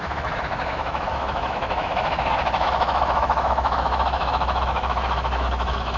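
Narrow-gauge steam locomotive working a train, its quick, even exhaust beats swelling to their loudest midway and easing slightly near the end.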